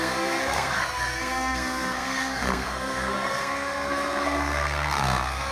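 SAB Goblin 700 nitro RC helicopter's two-stroke glow engine and rotor running at a held, nearly steady pitch with brief small dips, as the Maxx FBL governor keeps the head speed constant in flight.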